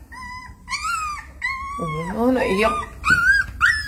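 Young puppies whining: high, drawn-out cries in several runs over about the first two seconds and again near the end.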